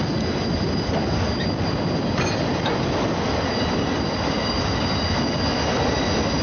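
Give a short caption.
Freight train of autorack cars rolling steadily past, with the continuous noise of wheels on rail and steady high-pitched wheel squeal.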